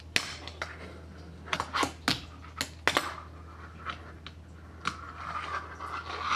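Fingerboard tricks on a countertop: a scattered series of sharp clicks and clacks as the small wooden deck is popped, flipped and landed on the hard surface, with a softer rushing noise late on.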